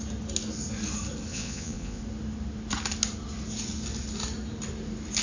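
Scissors snipping and handling small plastic packets of diamond-painting drills: a few scattered sharp clicks and crinkles, the loudest snip near the end.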